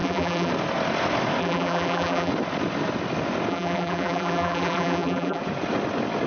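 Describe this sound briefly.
Leyland 154 tractor engine running steadily under load while pulling a mounted plough through wet soil.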